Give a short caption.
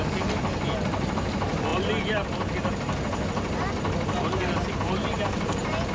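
A boat's motor running steadily, with indistinct voices over it.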